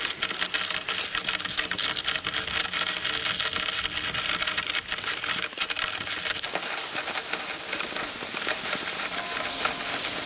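Steady hiss of wind and ski movement on snow picked up by a moving camcorder microphone, with a fast fine crackle through it. About six and a half seconds in it turns into a smoother, brighter hiss.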